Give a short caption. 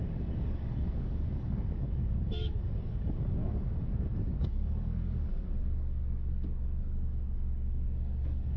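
A four-wheel drive's engine running, with a heavy, steady low rumble of wind and cab noise on the microphone.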